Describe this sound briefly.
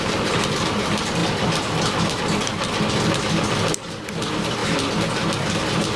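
Belt-driven shop machinery running off a steam-powered line shaft, with a milling machine cutting gear teeth: a steady, dense clatter of belts, pulleys and machines.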